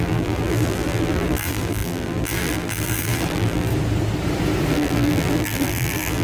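Gasless flux-core MIG welder arc crackling in short bursts on 2 mm steel, starting about one and a half seconds in and again about five and a half seconds in, over a steady low hum.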